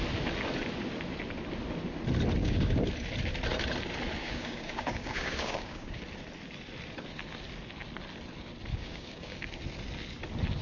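Mountain bike tyres rolling over wet gravel under heavy wind noise on a bike-mounted action camera's microphone, with a strong gust about two seconds in. A hissing splash comes about five seconds in as the bike rolls through a puddle.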